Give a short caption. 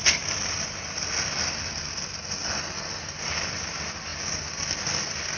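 A heap of burning matchsticks crackling.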